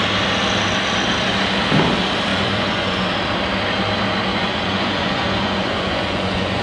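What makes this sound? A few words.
RC excavator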